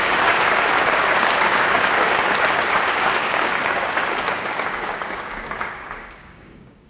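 Audience applauding loudly, then dying away about six and a half seconds in.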